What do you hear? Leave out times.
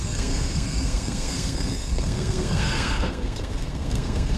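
Riding noise from a Cube Stereo 150 Race full-suspension mountain bike on a dirt forest singletrack: a steady, noisy rumble of tyres and bike rattle picked up by the handlebar-mounted camera.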